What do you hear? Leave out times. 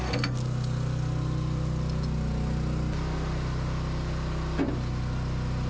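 An engine running steadily at a constant speed.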